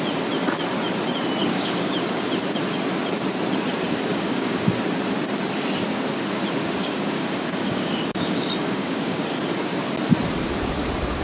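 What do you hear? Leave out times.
Outdoor river ambience: a steady rush of moving water.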